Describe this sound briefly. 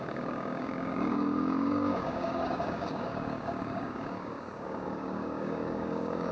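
Motorcycle engine running on the move.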